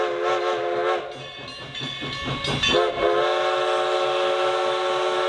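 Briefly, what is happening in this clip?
Everett Railroad No. 11 steam locomotive running toward and past with a fast, even rhythmic beat.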